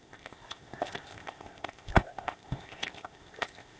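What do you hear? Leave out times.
Underwater sound of a camera held just below the surface in shallow water.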